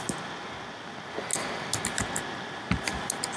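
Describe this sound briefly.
Computer keyboard keys and mouse buttons clicking.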